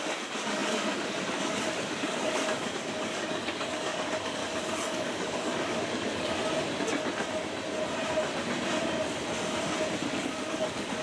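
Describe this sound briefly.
Covered hopper cars of a BNSF freight unit train rolling past at close range, steel wheels clicking and rumbling on the rails, with a steady tone running through much of the passage.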